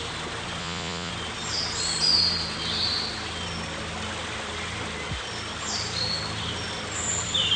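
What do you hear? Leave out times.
Small songbirds chirping.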